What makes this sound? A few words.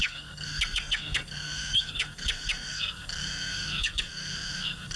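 bird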